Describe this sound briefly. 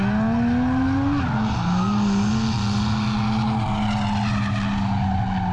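Drift car's engine revving up and down while the car slides sideways through the corners, its tyres squealing and skidding.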